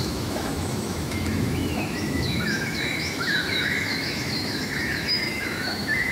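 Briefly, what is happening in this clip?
Songbirds singing in woodland, a faint, dense, overlapping chorus of short chirps and trills, with a few louder notes standing out here and there.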